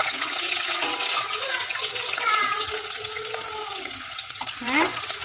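Curry leaves and sliced shallots sizzling in hot oil in a stainless steel saucepan while a metal ladle stirs them. The steady sizzle cuts off suddenly near the end.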